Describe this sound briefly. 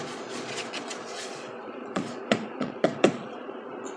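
Hands handling a thick cardboard box and the packaging inside it: low handling noise.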